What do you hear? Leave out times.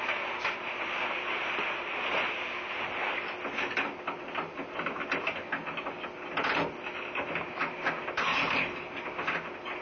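A steady hum with a few isolated clicks.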